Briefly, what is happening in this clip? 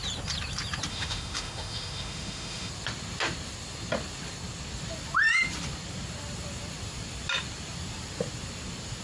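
Chickens in a coop.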